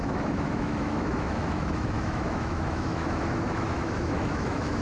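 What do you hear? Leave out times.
Honda Supra GTR 150 Fi's single-cylinder engine pulling at full throttle through the top gears.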